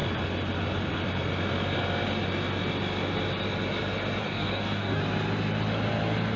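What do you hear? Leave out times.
Motorcycle engine running at a steady cruising speed, with a constant low drone and wind and road rush, heard from a camera mounted on the moving bike.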